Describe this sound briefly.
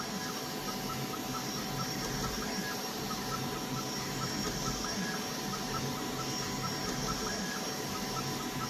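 Creality K1 3D printer printing at high speed in a 600 mm/s test: a steady whir of fans and stepper motors with several high whines, and a run of quick ticks as the print head darts back and forth.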